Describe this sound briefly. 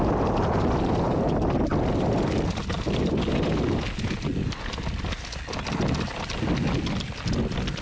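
Mountain bike riding downhill over a rocky dirt trail: tyres rolling over stones and roots with a dense, fast rattle of the bike and wind rushing on the microphone.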